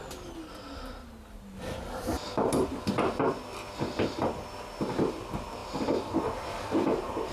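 A hand tool working the fastening of a small thru-hull vent fitting from inside a fibreglass hull: irregular clicks and knocks of metal on plastic and fibreglass, about one or two a second, starting about two seconds in and cutting off suddenly near the end.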